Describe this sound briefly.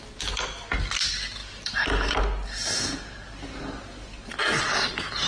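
Oyster knife prying open a raw oyster.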